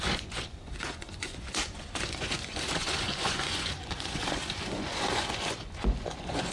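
Thin plastic shrink-wrap film being peeled and crumpled off a cardboard box: a continuous crackling crinkle with a few sharp snaps, the sharpest a little over a second in.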